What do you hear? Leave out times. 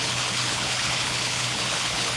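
Water of a man-made stone waterfall fountain splashing down over stacked rock blocks, a steady even splashing that does not change.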